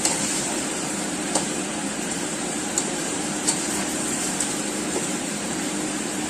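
Chicken wings and potatoes being stirred in a nonstick wok with a spatula: a few light taps and scrapes of the spatula against the pan over a steady fan-like hum.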